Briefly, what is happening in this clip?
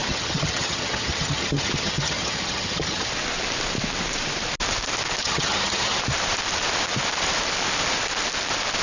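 Steady drizzle falling, an even hiss with scattered drops ticking close by.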